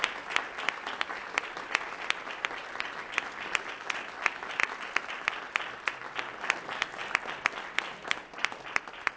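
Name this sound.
applause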